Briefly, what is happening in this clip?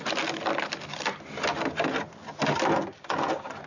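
Irregular clattering and knocking of gear being rummaged through on a kayak in a search for fish grips.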